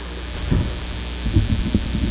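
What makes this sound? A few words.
footsteps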